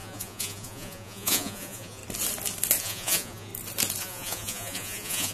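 Scissors cutting through the plastic wrap and packing tape of a cardboard parcel: irregular crinkling and tearing with sharp snips, the loudest crackles coming between about one and three seconds in.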